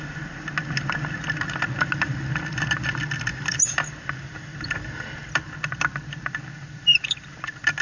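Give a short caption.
Superkart rolling slowly to a stop with its engine off: a low rolling rumble from tyres and drivetrain.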